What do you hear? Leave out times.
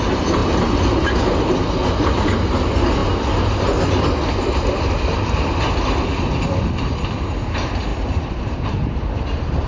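Freight train of covered wagons hauled by two Class 18E electric locomotives rolling past.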